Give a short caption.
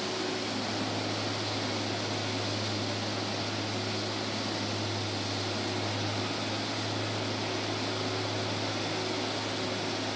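A machine running steadily at constant speed, with a strong, even hum under a broad whirring noise that does not change.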